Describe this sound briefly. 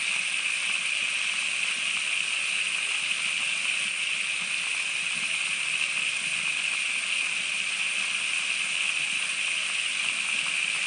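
Kitchen sink tap running full blast, water pouring steadily into a plastic tub and washing down a small pocket sluice.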